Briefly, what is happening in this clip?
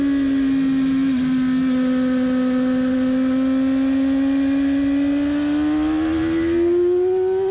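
Onboard sound of a 2007 Yamaha R6's 600 cc inline-four engine at racing speed. It revs up through the gears with quick dips in pitch at each upshift, winds down as the bike slows, holds a steady pitch.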